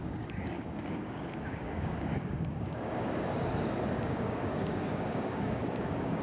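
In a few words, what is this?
ambient noise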